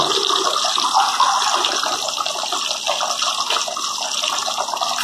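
Sweet potato pieces deep-frying in hot oil with water just added, sizzling and crackling steadily with many fine pops as the water boils off in the oil. The sizzle grows louder near the end.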